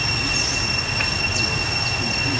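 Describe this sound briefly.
Steady high-pitched insect drone with a constant low rumble beneath it, broken by a few short, high falling chirps scattered through.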